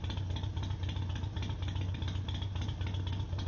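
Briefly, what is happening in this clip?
Air-cooled V-twin of a 2018 Harley-Davidson Sportster Iron 883 idling through a Cobra Speedster Short exhaust, with the idle tuned down to 800 rpm.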